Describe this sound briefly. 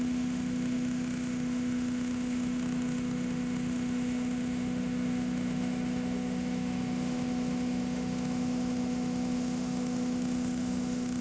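Tractor-mounted 8 hp Little Wonder leaf blower engine running steadily, together with the compact tractor's engine.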